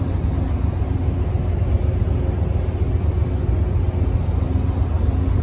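Amtrak Amfleet II passenger cars rolling past on the track as the train pulls out, a steady low rumble of wheels on rail.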